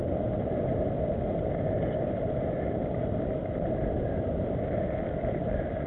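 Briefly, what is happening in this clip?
Mountain bike rolling fast over a dirt forest trail, heard through a bike- or helmet-mounted camera: a steady, low rumble of tyres and rushing air on the microphone.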